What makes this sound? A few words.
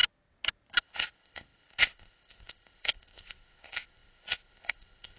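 panel installation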